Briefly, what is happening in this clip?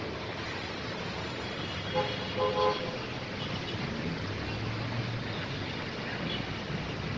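Traffic on a wet street: a steady hiss of tyres through water and rain.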